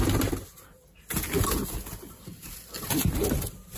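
Domestic pigeons cooing in a loft, with a few sharp knocks and rustles from the birds and their wooden boxes.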